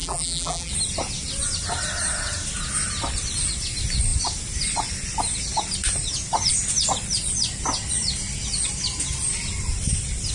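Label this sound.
chicken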